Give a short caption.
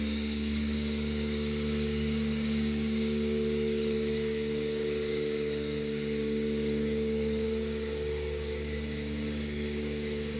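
Excavator's diesel engine running steadily up close, at an even speed with small shifts in pitch now and then.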